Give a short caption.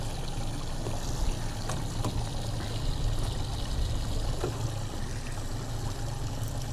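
Water sloshing and lapping against the hull of a small boat: a steady, uneven wash with a low rumble underneath.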